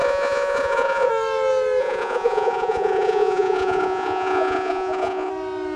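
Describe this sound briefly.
Emergency warning siren sounding a two-note chord.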